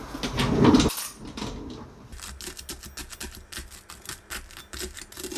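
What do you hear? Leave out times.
French toast prep by hand.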